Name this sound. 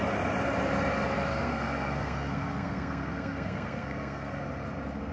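swather engine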